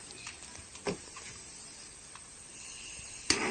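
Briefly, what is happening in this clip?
A couple of sharp clicks.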